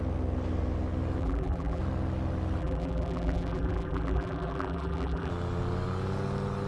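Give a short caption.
Paramotor engine driving its repaired carbon-fiber propeller in flight, running steadily.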